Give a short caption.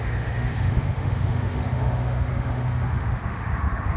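Wind buffeting the microphone outdoors.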